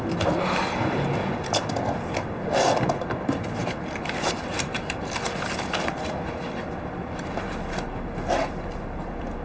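Paper and a folder being handled at a desk: rustling with small clicks and scrapes, busiest in the first half with a louder flurry about three seconds in, then thinning to occasional soft sounds.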